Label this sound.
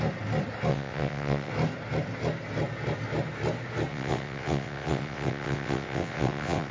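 tractor engine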